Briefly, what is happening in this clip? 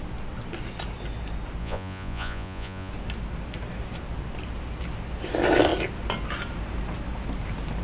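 Someone eating watered rice by hand from a steel bowl: faint scattered clinks of fingers and bangles against the steel and small wet mouth sounds.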